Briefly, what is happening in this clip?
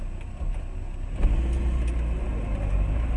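Low road and engine rumble of a car, heard from inside its cabin.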